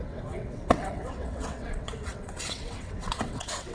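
Table tennis rally on an outdoor concrete table: sharp clicks of the ball off the bats and the table, the loudest about a second in with the serve, then several more hits later on.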